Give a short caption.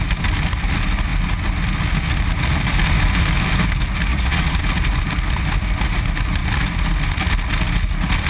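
Steady wind rush and engine drone of a BMW R1200RT boxer-twin motorcycle cruising at highway speed, heard from behind its windscreen.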